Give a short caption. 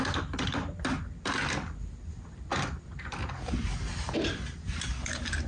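Irregular clicks, taps and brief scrapes of small toy cars being handled and turned over in the fingers, close to the microphone.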